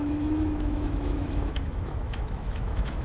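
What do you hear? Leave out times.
Steady low rumble of wind and road noise while riding a NIU KQi3 Pro electric scooter, with small clicks and rattles from bumps.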